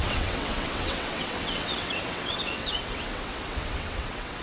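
Outdoor ambience with a steady hiss, and a small bird chirping in a quick run of short high notes for a couple of seconds in the middle; the whole sound slowly fades out toward the end.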